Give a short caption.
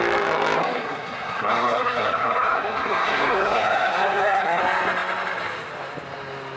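Autocross car's engine revving hard, its pitch rising and falling again and again as it accelerates and brakes between the cones, with tyre squeal as it slides through the turns.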